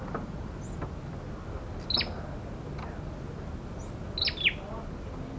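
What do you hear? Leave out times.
Caged tailorbird calling.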